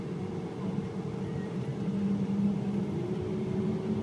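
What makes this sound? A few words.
vehicle engine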